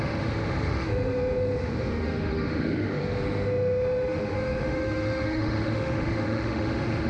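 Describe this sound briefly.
Sport motorcycle engine accelerating hard through the gears.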